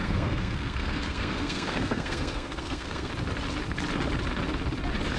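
Wind rushing over the action-camera microphone while a mountain bike descends fast on a wet dirt singletrack, tyres rumbling on the ground with a steady run of small knocks and rattles from the bike over the bumps.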